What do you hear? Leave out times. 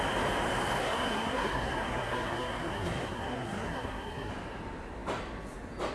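A DEMU diesel-electric multiple-unit train rolls slowly past on departure: a steady rumble of wheels on rail with a thin high whine, growing fainter as it pulls away.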